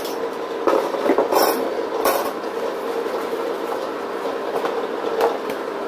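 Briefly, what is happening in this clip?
Handling noise on a tiled floor.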